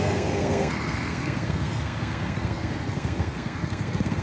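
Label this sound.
vehicle engine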